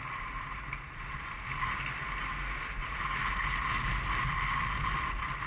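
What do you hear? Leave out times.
Wind rushing over a helmet-mounted camera as a mountain bike rolls fast down a paved path, with tyre noise on the asphalt.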